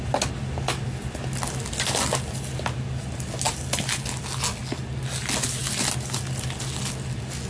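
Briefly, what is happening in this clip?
Plastic wrap on a cardboard toy box crinkling and tearing as fingers pick at it and peel it off, with scattered clicks and taps from handling the box.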